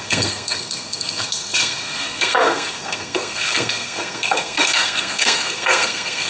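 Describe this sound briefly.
Hand tools and a bolt clinking and scraping against the metal of a lawn mower engine as the bolt is refitted: irregular metallic clicks, some sharper than others.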